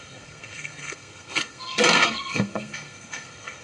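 A goat bleats once, loudly and briefly, about halfway through.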